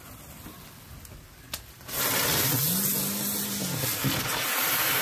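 Ground bloom flower firework catching about two seconds in and then spinning on the ground with a loud, steady hiss of spraying sparks.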